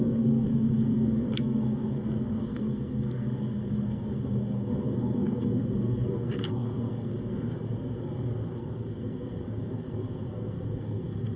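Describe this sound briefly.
Low engine drone, steady, its pitch drifting slowly.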